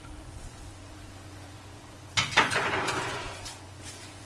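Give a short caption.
Low steady hum.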